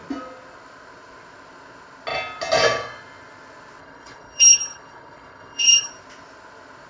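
A stainless steel pot lid clatters and rattles as it is set down on a grill pan on the hob. Then the electric hob's touch controls beep twice, a little over a second apart, as its setting is changed.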